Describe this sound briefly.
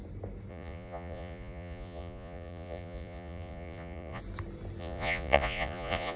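Double-pointed knitting needles clicking and rubbing as stitches are worked in bulky blanket yarn.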